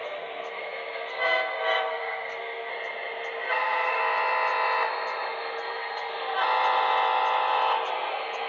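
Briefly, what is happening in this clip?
Onboard sound system of an MTH HO-scale SD70ACE diesel locomotive model, playing a steady diesel idle with three horn blasts over it.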